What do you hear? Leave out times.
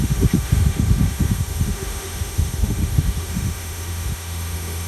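Electric RC helicopter spooling up.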